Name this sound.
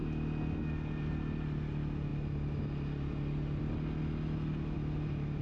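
ATV engine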